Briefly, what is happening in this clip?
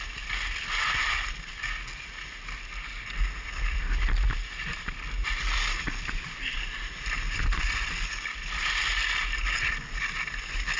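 Skis hissing and scraping over packed snow, swelling and fading with each turn, over a steady low wind rumble on the microphone.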